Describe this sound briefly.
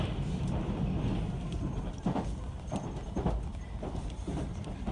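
Inside the car of a JR Central 373 series electric train in motion.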